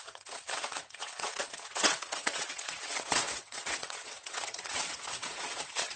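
Clear plastic wrapping crinkling as hands pull it open around a bundle of small plastic bags of diamond-painting drills, in dense, irregular crackles.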